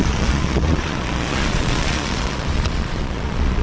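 Wind buffeting the microphone in a steady low rumble, over the wash of sea surf.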